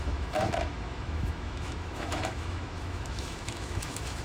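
Handling noise from a phone camera being adjusted: a sharp knock with a brief ring about half a second in and a softer knock about two seconds later, over a steady low rumble.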